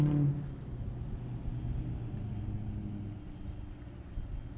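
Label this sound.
vehicle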